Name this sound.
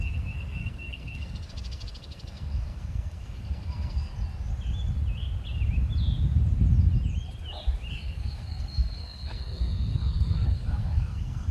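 wind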